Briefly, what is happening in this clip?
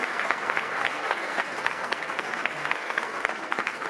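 Audience applauding: many hands clapping together, dense and steady.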